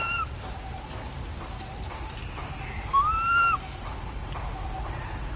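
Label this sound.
monkey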